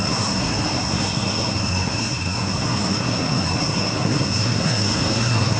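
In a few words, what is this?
insects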